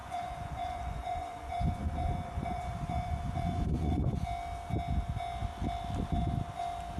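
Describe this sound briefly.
Japanese level-crossing alarm ringing steadily while its lights flash.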